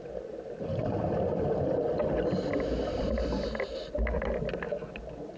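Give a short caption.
Scuba diver breathing through a regulator, heard muffled through the action camera's waterproof housing.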